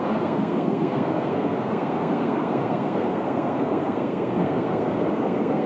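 Steady rushing roar of the Malom stream in flash flood, a fast torrent of muddy brown water. A brief low thump right at the start.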